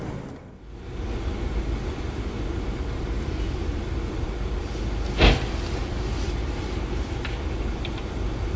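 Dashcam recording of a steady low vehicle rumble: engine and road noise heard from inside a car. One sharp bang about five and a half seconds in.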